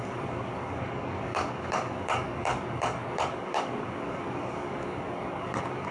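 Seven quick sharp taps, about three a second, then a single tap a couple of seconds later: a can of Grizzly Straight dip being packed with finger flicks on its lid.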